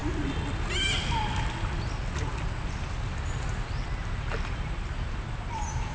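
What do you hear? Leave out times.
Repeated short animal calls over faint outdoor background.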